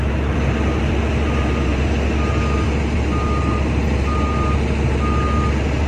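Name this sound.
reversing alarm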